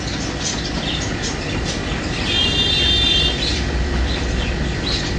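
Small birds chirping in short, scattered calls, with one longer, higher call held for about a second near the middle, over a low background rumble.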